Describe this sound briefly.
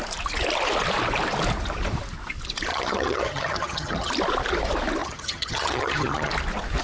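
Canoe paddle strokes in lake water.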